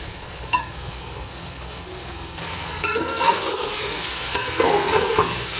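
Chicken pieces sizzling as they fry lightly in hot ghee in a metal pot, stirred with a metal spoon that scrapes and clinks against the pot. There is a clink about half a second in, and the sizzling grows louder a little after two and a half seconds in.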